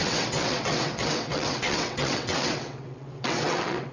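A hand tool scrubbing or striking the steel frame of a deer stand seat in quick, even strokes, about three a second. The strokes stop nearly three seconds in, and one more short stroke follows about half a second later.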